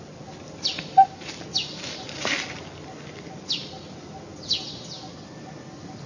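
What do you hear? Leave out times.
A bird calling over and over with short, high, falling chirps.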